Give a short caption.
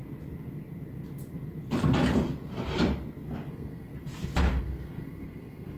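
Scattered knocks and clatters of objects being handled, about ten separate strikes.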